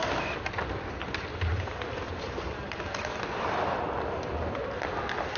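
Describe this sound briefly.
Live ice hockey game: indistinct shouts from players and the arena over a steady rink ambience, with frequent sharp clicks and knocks from sticks and puck.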